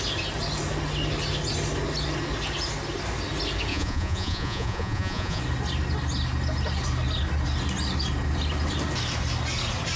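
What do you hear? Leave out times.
Chickens clucking among other birds chirping, over a steady low rumble.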